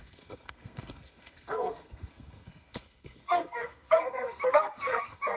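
Five-month-old Griffon Fauve de Bretagne hounds baying: one call about two seconds in, then a quick run of yelping bays from about three and a half seconds on, as the young hounds give voice at a wild boar. Dry brush and twigs crackle underfoot before the baying.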